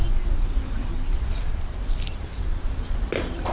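Open-air baseball field ambience with faint distant voices, and a single sharp pop about three seconds in: a pitch smacking into the catcher's mitt, taken for ball four.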